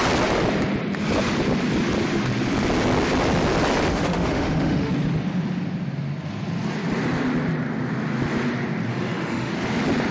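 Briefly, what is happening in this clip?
Monster truck engine running hard at high revs, very loud.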